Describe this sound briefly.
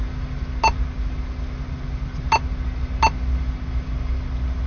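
Four short touch-key beeps from a Boss double-DIN touchscreen car stereo as its on-screen menu buttons are tapped.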